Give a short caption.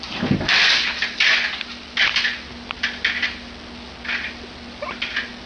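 A cat scuffling as it bats at a small object on a hardwood floor and scrambles away: an irregular run of short scuffs and rustles, over a faint steady hum.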